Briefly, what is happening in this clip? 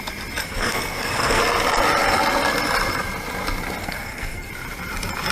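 A shot glass used as a planchette sliding in slow circles over a makeshift Ouija board.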